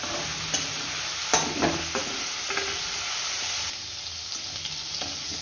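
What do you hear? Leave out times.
Prawns sizzling in hot oil in a kadhai, with a spatula scraping and knocking against the pan as they are stirred and lifted out.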